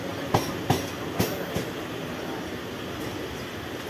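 Mumbai suburban EMU local train running, heard from on board: a steady rumble of wheels on rails, with four sharp clicks in two pairs in the first two seconds as the wheels cross rail joints.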